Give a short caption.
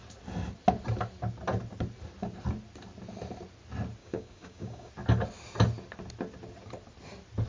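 Miele front-loading washing machine drum turning on a drum-cleaning cycle, water splashing and pattering inside with irregular knocks.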